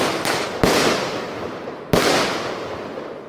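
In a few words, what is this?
fireworks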